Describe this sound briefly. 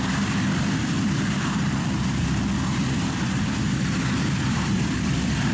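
The four Allison T56 turboprop engines of a Lockheed C-130H Hercules running steadily on the ground. They make a constant propeller drone with a low hum of several steady tones underneath.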